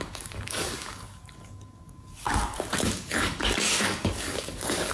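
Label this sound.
slime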